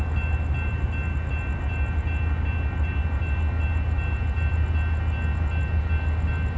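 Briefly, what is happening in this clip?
Union Pacific diesel locomotive running slowly toward the listener, its engine a steady low rumble that gets gradually louder.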